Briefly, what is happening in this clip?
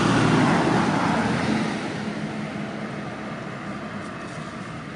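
A road vehicle passing by.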